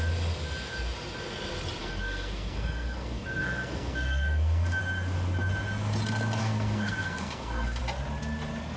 Ha'Carmel, Tel Awiw, Izrael - muggy soiree at Shuk Ha'Carmel I
muggy soiree at Shuk Ha'Carmel
July 2015
no-cut